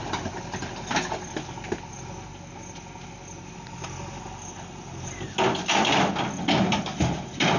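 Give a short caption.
Diesel engine of a JCB 3DX backhoe loader running steadily.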